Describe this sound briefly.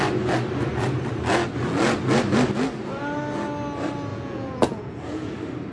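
Monster truck engine revving up and down.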